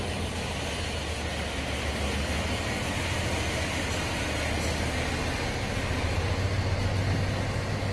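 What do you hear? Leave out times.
Freight train of container flat wagons rolling past, a continuous rumble of steel wheels on the rails.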